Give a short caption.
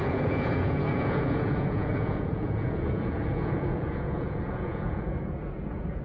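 Airbus A320's CFM56-5B turbofan engines climbing out after takeoff and passing overhead.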